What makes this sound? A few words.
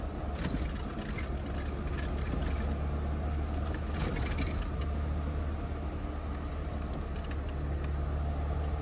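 car exhaust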